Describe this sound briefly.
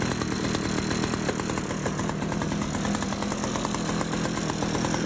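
Small gas engine of a leaf blower running steadily, shortly after being pull-started.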